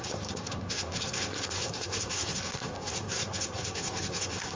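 Pepper being dispensed over the vegetables: a quick, continuous run of gritty rasping strokes, several a second.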